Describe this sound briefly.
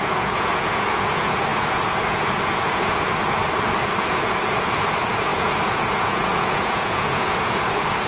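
Khanag waterfall in high flow, a heavy column of water falling down a rock chute and crashing into its plunge pool: a loud, steady rushing noise with no change in level.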